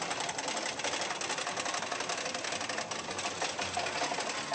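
Rapid, dense mechanical clattering, like a machine running, made of many quick clicks over a steady noisy background.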